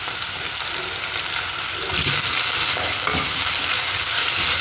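Sliced shallots, garlic, ginger, green chillies and curry leaves sizzling in hot coconut oil in a clay pot while a wooden spoon stirs them. The sizzle grows louder about two seconds in, with a couple of light knocks from the spoon around the middle.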